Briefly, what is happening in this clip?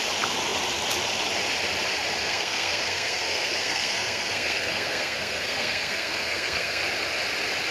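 River water running over a stone ledge into a deep pool.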